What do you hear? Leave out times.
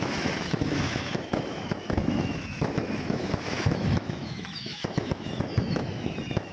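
Aerial fireworks display in a dense barrage: continuous rapid bangs and crackling, with many short falling whistles laid over it.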